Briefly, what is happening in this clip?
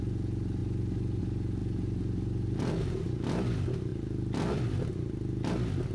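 BMW F800GS parallel-twin engine breathing through a Leo Vince Evo II slip-on silencer, idling and revved in a run of quick throttle blips with the baffle fitted.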